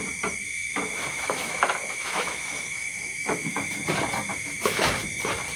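Crickets and other night insects trilling steadily, with scattered rustles and knocks from someone moving about and handling bedding on a wooden hut floor.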